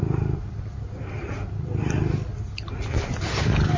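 A ginger-and-white domestic cat purring faintly while being stroked, a low pulsing purr that comes and goes in stretches about two seconds apart, a sign of a content cat. Near the end there is soft rustling and a few clicks.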